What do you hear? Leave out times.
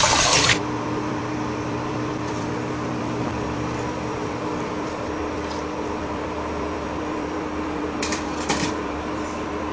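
Wet raw pork mesentery squelching as it is kneaded and rubbed with salt in a stainless steel basin.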